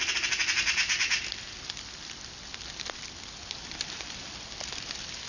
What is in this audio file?
Soundscapes > Nature
Magpies in the Rain
Eurasian magpies calling in the rain recorded in a suburban setting. There are gusts of wind and, occasionally, these cause some wind noise across the mics. Recorded with a Zoom H1essential and Earsight microphones in ORTF arrangement.